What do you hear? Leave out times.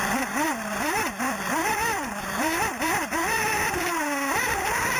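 Alpha Dragon A830 nitro engine of a 1/8-scale RC buggy, heard close up from the car itself, revving hard and dropping off over and over as the car accelerates and brakes around the track.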